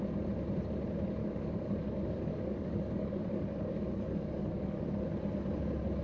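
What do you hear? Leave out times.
Caterpillar C13 ACERT diesel engine of a 2009 NABI 416.15 (40-SFW) transit bus running, heard from on board the bus: a loud, steady low drone with no revving.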